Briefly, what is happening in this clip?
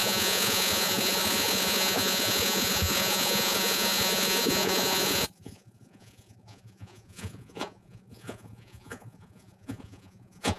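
Bissell PowerGroom bagless upright vacuum cleaner running steadily.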